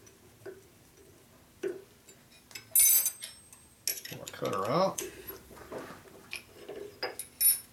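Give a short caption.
Scattered metallic clicks and clinks of hand tools on a milling machine as a hex key backs off the boring head's adjustment and the boring bar is taken out.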